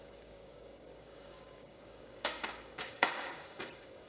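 A steel spoon clinking against a plate and a glass bowl as chopped coriander leaves are scraped and tapped into the bowl: one sharp knock at the start, then a quick run of about five knocks a little under two and a half seconds in.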